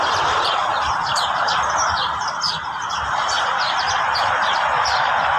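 Many small songbirds chirping and trilling in quick, overlapping high calls, over a steady rushing hiss.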